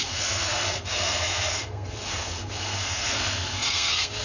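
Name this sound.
aerosol spray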